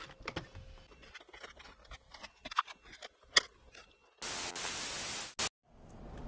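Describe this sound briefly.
Cordless drill driving a screw into a plastic switch housing.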